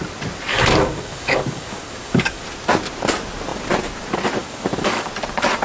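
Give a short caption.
A wooden door knocking shut.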